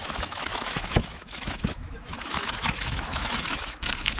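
Packaging rustling and crinkling as a new car grille is unboxed and unwrapped, with scattered light clicks and one sharp knock about a second in.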